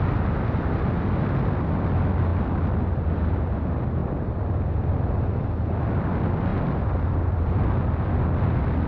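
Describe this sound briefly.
Kawasaki Ninja motorcycle engine running steadily while riding.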